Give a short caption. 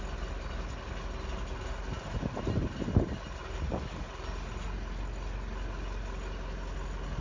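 JCB Loadall telehandler's diesel engine running while its front wheel is steered from side to side, testing the freshly rebuilt trunnion bearings.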